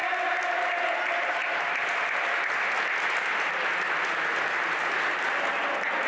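Spectators in a sports hall applauding: a steady, dense clatter of many hands clapping.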